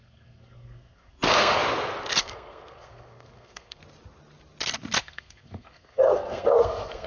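A single sharp bang about a second in, with a tail that fades over about a second, then a few light clicks. Near the end a mountain cur squirrel dog barks twice at a treed squirrel.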